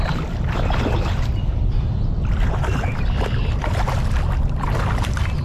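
Water splashing beside a kayak in irregular short bursts, over a steady low rumble.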